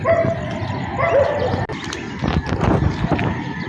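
A dog barking faintly a few times, with some light knocks in the second half.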